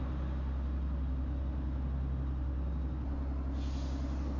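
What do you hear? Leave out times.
A Dutch barge's engine running steadily underway, a low even drone.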